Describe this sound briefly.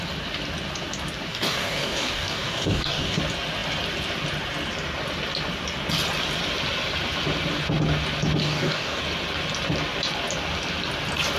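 Balls deep-frying in hot oil: a faint, steady sizzle with scattered crackles and pops.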